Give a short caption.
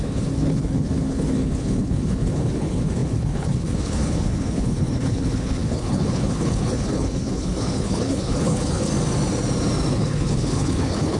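Motorcycle engine running while riding, its pitch rising and falling with the throttle over a steady rush of wind and road noise.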